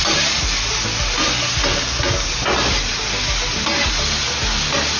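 Cubed beef tenderloin steak bites sizzling as they sear on a hot steel flat-top griddle. Metal spatulas scrape and clack against the griddle surface several times at uneven intervals as the bites are tossed.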